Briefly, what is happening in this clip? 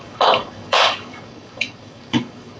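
Clicks at a computer desk.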